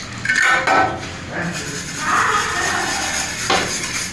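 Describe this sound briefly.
A mason's trowel scraping and clinking in wet cement mortar laid for floor tiles.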